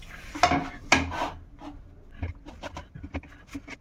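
Boiled potatoes being mashed by hand: scraping and rubbing sounds, then irregular light knocks and clicks of kitchenware.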